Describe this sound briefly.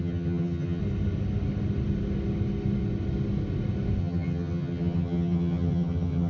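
Cabin noise of a Boeing 777-300ER climbing out after takeoff, its GE90 turbofan engines at climb thrust: a steady, even drone with a few steady hums in it.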